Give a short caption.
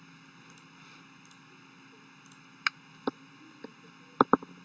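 Computer mouse clicking against faint room hiss.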